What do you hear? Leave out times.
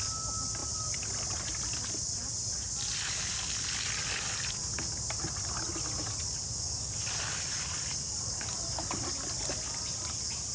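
Water poured from a plastic scoop onto garden soil, in repeated pours and splashes, with the scoop dipped and sloshed in a plastic bucket between them.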